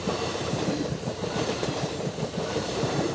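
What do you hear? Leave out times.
WDP4D diesel locomotive sounding its horn in two long blasts.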